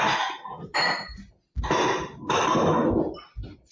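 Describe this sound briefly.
Dishes clinking and knocking as a bowl is taken down from a kitchen cabinet: a string of irregular knocks, some ringing briefly.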